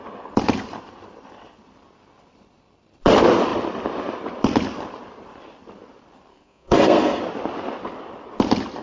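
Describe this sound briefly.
Multi-shot aerial firework cake firing shot after shot.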